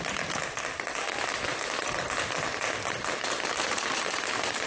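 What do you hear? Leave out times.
Several paintball markers firing rapidly at once.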